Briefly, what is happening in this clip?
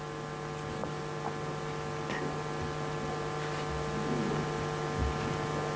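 Steady electrical mains hum from the microphone and sound system, with a few small clicks and knocks.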